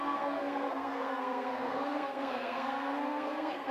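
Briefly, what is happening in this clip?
Race car engines revving hard through a cone slalom, the pitch climbing and falling with gear changes and lifts off the throttle.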